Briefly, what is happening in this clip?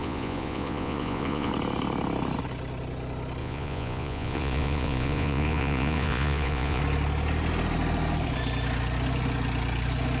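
Gas chainsaw cutting through fallen tree logs in two long cuts, its pitch sagging under load and rising again. After a quieter stretch.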